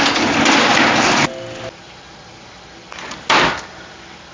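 Air-resistance exercise bike's fan wheel whooshing in surges as it is pedalled hard, cutting off about a second in. A single loud thump comes about two seconds later.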